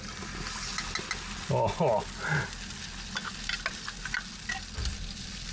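Coconut cream sizzling in a hot frying pan on a portable gas stove as it is poured in and worked, with scattered sharp clicks and taps against the pan. A brief voice-like sound comes about one and a half seconds in.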